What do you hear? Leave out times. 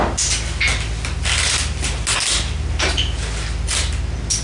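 Florist's scissors snipping through a bundle of flower stems: a run of irregular crisp cuts.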